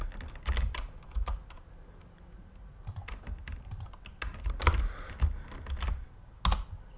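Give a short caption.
Keys tapped on a computer keyboard: irregular, separate clicks scattered throughout, sometimes two or three close together, as shortcut keys are pressed.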